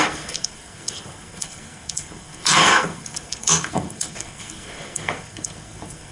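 Metal spoon stirring chicken in tomato sauce in a nonstick frying pan: a few faint scrapes and clicks of the spoon against the pan, the loudest about two and a half seconds in.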